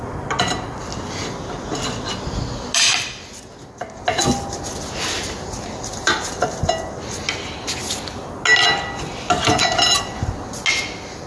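Steel rear brake parts clinking and clattering as they are handled at the caliper and its carrier: a scattering of sharp metallic clinks that ring briefly, the loudest about three seconds in and a short cluster near nine seconds.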